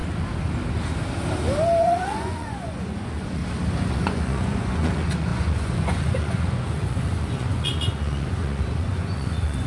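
Road traffic running steadily, heard mostly as a low rumble. About one and a half seconds in, a tone rises and then falls in pitch.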